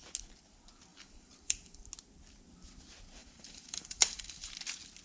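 Dry dead branches and twigs snapping and crackling as they are broken off for firewood: scattered sharp cracks, with the loudest snap just under four and a half seconds in, among steps crunching in snow.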